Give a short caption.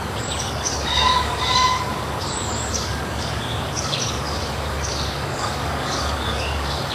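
Outdoor ambience: many small birds chirping and calling over a steady low background rumble.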